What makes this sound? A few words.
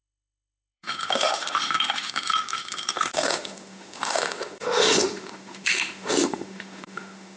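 eating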